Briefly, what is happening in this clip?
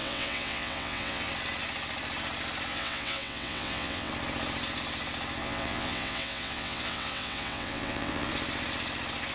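Engine-driven homemade circular saw bench ripping coconut wood.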